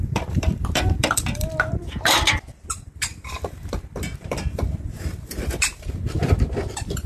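Irregular clinks, taps and scrapes of metal kitchen utensils against a metal pot and concrete, with a few brief child vocalisations in between.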